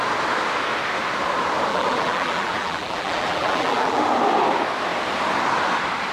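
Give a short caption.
Twin jet engines of an Airbus A320-family airliner at takeoff thrust on its takeoff roll: a steady roar that swells and fades in waves as the aircraft accelerates toward and past the listener.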